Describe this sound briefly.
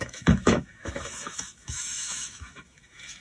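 Adhesive tape runner rolled along the back of a cardstock panel in short, scratchy strokes.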